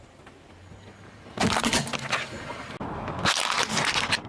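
A car tyre crushing a plastic game cartridge, which cracks and snaps in a quick cluster about one and a half seconds in. After a cut, wrapped candies crack and crunch under the tyre in a second, louder cluster.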